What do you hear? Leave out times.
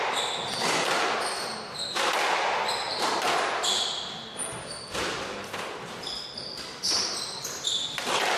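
Squash rally.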